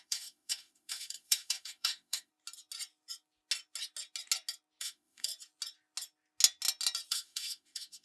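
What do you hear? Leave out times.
Metal spatula and chopper clacking and scraping on the steel top of a flat-top griddle as ground chicken is chopped and turned, in quick, uneven strokes.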